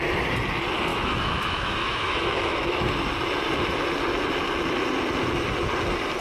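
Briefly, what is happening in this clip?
Electric bike with a 1500 W rear hub motor being ridden: wind rumbling on the microphone and tyre noise on the road.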